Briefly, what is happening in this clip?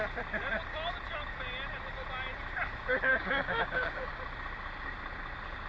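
Vintage John Deere tractor engine idling steadily.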